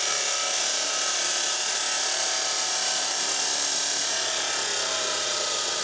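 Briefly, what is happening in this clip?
2400 W Yamasu YMS-355-1 abrasive cut-off saw with a 355 mm disc, grinding continuously through square steel tubing.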